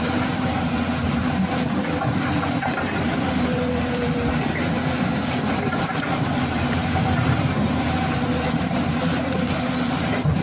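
Steady engine-like running sound, like a truck or digger engine, with a few faint steady tones over a continuous rumble.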